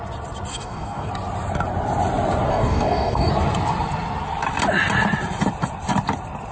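Hand handling the plastic fuel filter housing and its lid: a rubbing scrape, then several sharp plastic clicks and knocks about four and a half to six seconds in as the lid is set in place.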